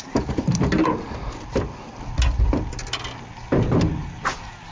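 Irregular knocks and clatter with a few dull thumps, the heaviest about two and a half seconds in.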